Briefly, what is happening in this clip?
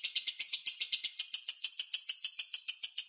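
Fischer's lovebird in long 'konslet' ngekek: a loud, unbroken chatter of rapid, high, sharp 'kek' notes, kept up without pause.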